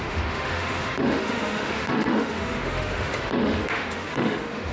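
Aerial fireworks going off: about six sharp bangs at uneven intervals, two of them close together, over a steady background din.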